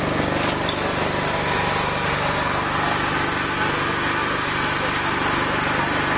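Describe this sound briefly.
A motor engine runs steadily with a low, even hum.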